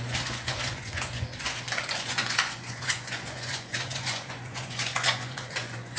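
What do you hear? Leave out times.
Aluminium foil crinkling and crackling as it is peeled open by hand, a rapid, irregular run of small crackles, over a faint low hum.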